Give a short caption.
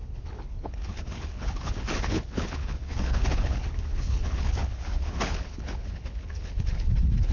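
Scattered knocks and rustles of a tarpaulin and its rope being handled and tied over a poultry shed.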